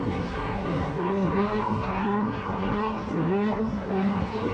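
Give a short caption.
Sports car doing donuts: its engine held at high revs with the pitch wavering up and down as the throttle is worked, over continuous tyre squeal from the spinning rear wheels.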